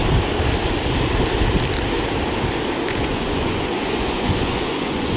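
Water rushing steadily over a concrete spillway weir. Two brief, faint high-pitched swishes come about one and a half and two and a half seconds in.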